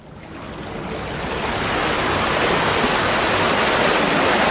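Sea waves washing onto a pebble shore, fading in gradually from silence and swelling toward the end.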